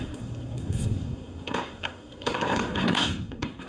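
A key ring jangling and a reset key turning in the lock of a Simplex T-bar fire alarm pull station, with scattered metal clicks and a sharp clack just after three seconds in as the pull station is reset.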